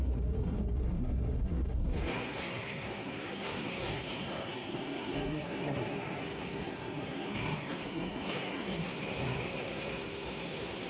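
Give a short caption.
Steady low road and engine rumble inside a moving car's cabin.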